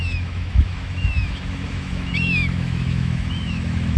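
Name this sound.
gull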